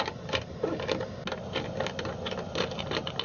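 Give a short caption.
Hard plastic toy food and a plastic spoon clicking and clattering against a small plastic toy pot as they are stirred, in bursts of quick light taps with pauses between. A steady hiss runs underneath.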